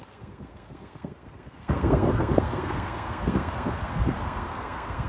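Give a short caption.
Wind buffeting a phone microphone over the rolling noise of skateboard wheels on pavement.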